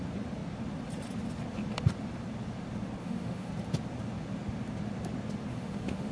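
Light metallic clicks and jingles as a tape measure and a steel rule are handled and set down on a plywood box lid, with a few sharp taps near the start and around a second in, over a steady low shop hum.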